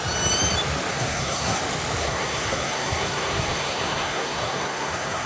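Steady splashing of a plaza fountain's water jets falling into the basin, an even rushing noise. A brief faint high chirp sounds about half a second in.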